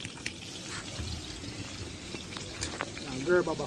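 Cooking oil sizzling in a metal pan over a wood fire, a steady hiss with scattered small crackles. A short voice-like call sounds about three and a half seconds in.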